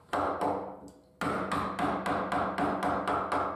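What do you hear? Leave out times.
Wooden carver's mallet tapping a carving gouge into cherry wood.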